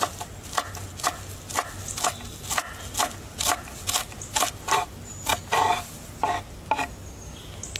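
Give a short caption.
Knife chopping fresh herbs on a wooden board.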